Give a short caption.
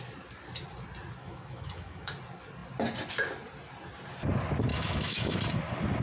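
Fish frying in hot oil on a cast-iron tawa, a crackling sizzle, with a couple of sharp clicks of steel tongs against the pan as pieces are lifted out.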